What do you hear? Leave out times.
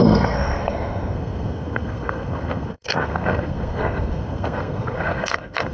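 Handling noise of sharp clicks and knocks.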